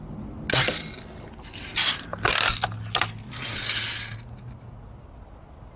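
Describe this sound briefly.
Red Ryder lever-action BB gun being fired at a cardboard target box.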